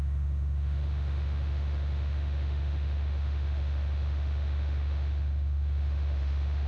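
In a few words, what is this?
diesel engine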